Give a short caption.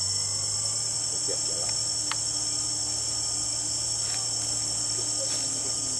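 Steady high-pitched chorus of insects.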